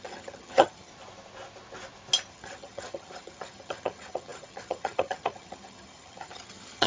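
Screwdriver working the screws on the back of a Trio R1000 receiver's metal case: scattered metallic clicks and clinks, with a quick run of small ticks in the middle as a screw is turned. Two louder scraping noises come near the end.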